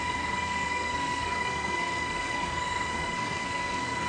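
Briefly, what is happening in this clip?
Steady engine drone and high whine of an aircraft, heard from inside its cabin.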